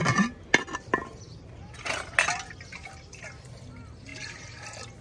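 Liquid splashing and pouring in a vessel, with several sharp knocks in the first second or so.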